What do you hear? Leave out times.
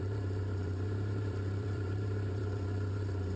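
Cat 627 scraper's twin diesel engines running as it travels hauling dirt, heard from inside the cab.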